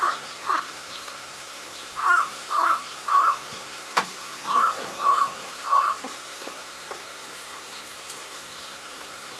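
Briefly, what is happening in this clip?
A crow cawing in three runs of short repeated calls, with a couple of sharp knocks in between.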